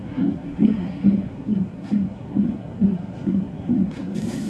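Fetal heart monitor's Doppler speaker playing the baby's heartbeat: a steady, even pulse a little over two beats a second.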